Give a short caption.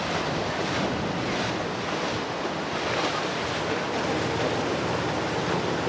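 Water rushing along the hull of a passing Azimut 105 ft motor yacht, with wind on the microphone and a low, steady engine hum underneath.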